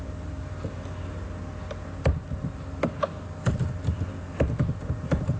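Steady electrical hum on the recording, with a run of sharp clicks starting about two seconds in and coming faster near the end: computer keyboard keystrokes as a command is typed.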